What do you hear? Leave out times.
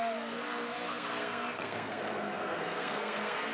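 Drift car sliding at full lock: its engine revs rise and fall with the throttle, over continuous tyre squeal and skidding.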